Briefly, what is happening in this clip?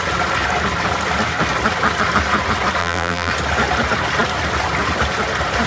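Steady trickling water, with a flock of domestic ducks and their faint calls mixed in.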